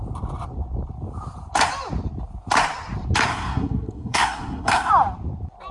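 Five handgun shots fired in an uneven string, about half a second to a second apart, each followed by a short echo.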